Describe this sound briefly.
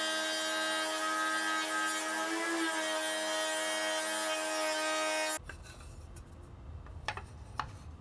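Router on a router table running and cutting a groove along a wooden strip.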